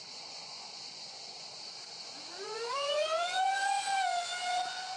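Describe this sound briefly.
Twin electric ducted fans of a Freewing Su-35 RC jet (five-blade rotors on 2600kv motors at 6S) screeching in flight over a steady rushing hiss.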